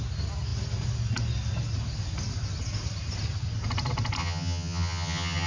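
Outdoor ambience: a faint steady low rumble, with a single sharp click about one and a half seconds in and a quick rattle of clicks a little after four seconds.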